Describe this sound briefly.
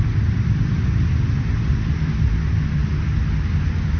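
A steady low rumble with no sharp sounds in it.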